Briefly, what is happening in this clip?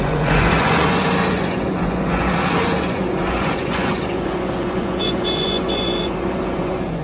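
A New Holland 675E backhoe loader's diesel engine cranks and starts, runs steadily with a couple of brief revs.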